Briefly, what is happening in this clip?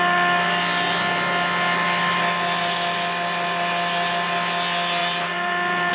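Combination jointer-planer-thicknesser woodworking machine running, its motor and cutterhead giving a steady hum and whine while pallet-wood boards are fed through and planed, the cutting noise swelling and easing as each board passes.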